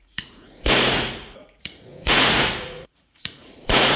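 Oxyhydrogen gas from water electrolysis igniting in a bowl of water: three sharp, loud bangs about a second and a half apart, each preceded by a faint click and followed by a short fading tail.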